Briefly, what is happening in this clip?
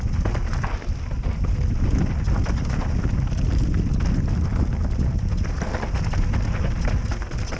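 Wind buffeting the microphone of a helmet-mounted camera on a mountain bike descending a rocky trail, with a continuous clatter of knocks and rattles from the tyres and bike running over loose rock.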